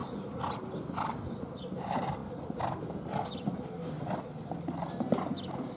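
Horse cantering on sand footing, its strides in a steady rhythm of nearly two a second, with one sharper thud about five and a half seconds in.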